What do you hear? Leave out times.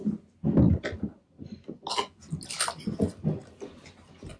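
Movement and handling noises close to the microphone: scattered soft rustles and taps, irregular.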